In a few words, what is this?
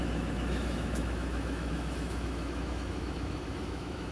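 diesel locomotive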